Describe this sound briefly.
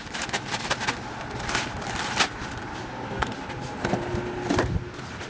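Scattered knocks, clicks and scrapes of car parts and tools being handled.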